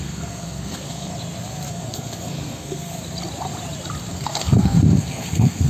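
Shallow pond water sloshing and splashing in irregular bursts as a small plastic mug is dipped and scooped through it, starting about four and a half seconds in. Before that, only faint outdoor background with a few faint short chirps.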